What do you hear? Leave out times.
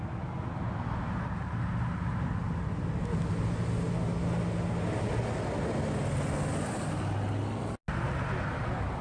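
Hot rod and classic muscle car engines accelerating past one after another, their pitch rising and falling through the revs and gear changes.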